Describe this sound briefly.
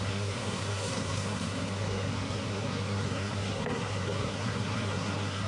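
Steady low mechanical hum with hiss, like a motor or fan running.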